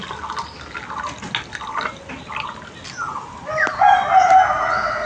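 Butterfly pea flower tea poured from a ceramic cup into a glass, with a faint trickle and light clinks. About three and a half seconds in there is a sharp clink, then a long drawn-out call from the background.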